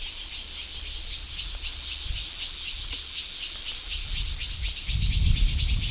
Kanding Rd., Guanshan Township - Cicadas and streams
Cicadas sound, The sound of water, small Town